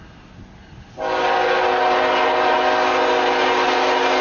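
CSX freight locomotive's air horn sounding one long blast, a chord of several steady notes, starting about a second in and held steadily.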